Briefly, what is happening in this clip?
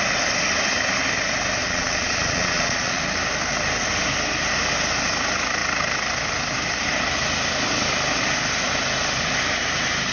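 Rescue helicopter's turbine engines and rotor running steadily on the ground before lift-off, a loud even whine over a rushing roar.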